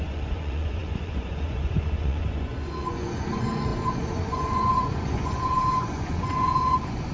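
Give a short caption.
Diesel truck engine running with a low rumble.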